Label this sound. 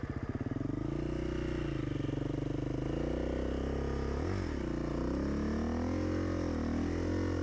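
motorcycle engine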